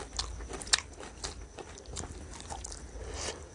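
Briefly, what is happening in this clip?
Close-up eating sounds of mutton curry and rice eaten by hand.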